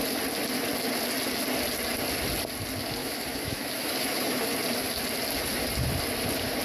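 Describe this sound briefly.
Heavy rain from Hurricane Julia falling steadily.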